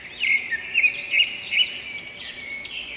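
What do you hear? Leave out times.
Small birds chirping repeatedly as a rural background.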